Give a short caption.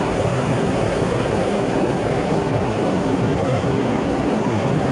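Heavy winter ocean swell breaking on rocks and washing through the rocky shallows: a steady, continuous rush of surf.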